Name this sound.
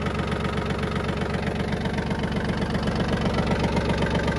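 tractor engine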